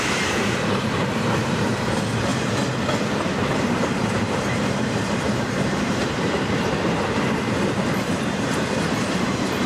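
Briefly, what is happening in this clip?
Loaded railroad flatcars of a freight train rolling past close by, steel wheels clicking rhythmically over the rail joints under a steady rumble.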